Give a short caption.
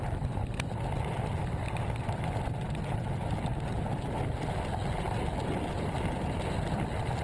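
Wind buffeting the microphone of a handlebar camera on a moving road bike, a steady low rumble mixed with tyre and road noise, with a few faint clicks.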